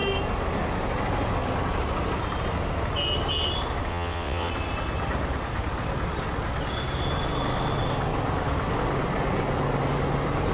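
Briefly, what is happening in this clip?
Steady road noise from riding a motorcycle through town traffic: engine and wind noise.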